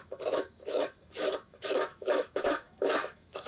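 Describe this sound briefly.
Dried fish being scraped and cut against an upright curved floor blade (aruvamanai).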